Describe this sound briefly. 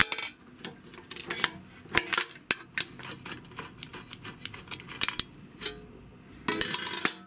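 Metal parts and hand tools being handled and knocked together, with scattered clinks and knocks.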